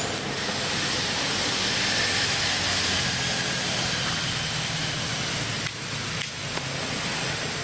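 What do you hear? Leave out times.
Steady, continuous rumble of motor-vehicle traffic, with no single event standing out, and a faint thin high tone held steadily underneath.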